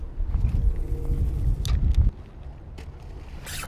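A cast with a spinning rod and reel: a low rumble of wind and clothing on the body-worn microphone for about two seconds that stops abruptly, a click, then a short zip near the end.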